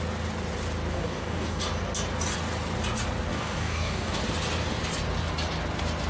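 A vehicle engine idling steadily with a low rumble. Over it comes the crinkle of plastic sheeting and a few sharp clicks as the protective cover is pulled off a motorcycle in its crate.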